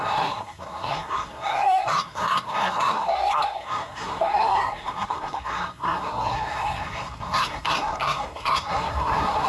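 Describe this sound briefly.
A flock of domestic brown Chinese geese honking continuously, many short calls overlapping one another.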